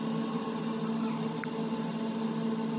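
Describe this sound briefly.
A steady machine hum with a few held tones over a hiss, like a small motor or fan running.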